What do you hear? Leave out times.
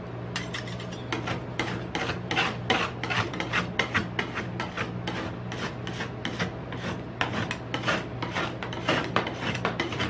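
Two metal spatulas chopping and scraping a cream base on the frozen metal plate of a rolled-ice-cream machine.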